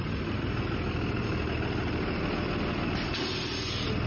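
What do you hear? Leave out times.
School bus engine running as the bus pulls up and stops.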